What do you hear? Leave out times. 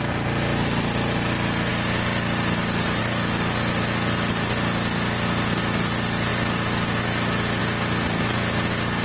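Small four-stroke engine of a Toro TimeMaster walk-behind lawn mower running steadily at a constant speed.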